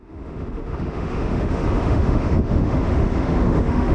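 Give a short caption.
Riding noise from a Suzuki Burgman 200 scooter under way.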